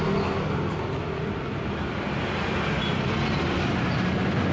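Street traffic: a motor vehicle's engine running close by over road noise, growing louder near the end as it comes nearer.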